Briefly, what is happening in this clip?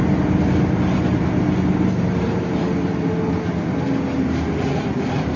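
City bus heard from inside the passenger cabin while driving: engine and drivetrain running under road and tyre noise, with the pitch rising and falling as the bus accelerates and eases off.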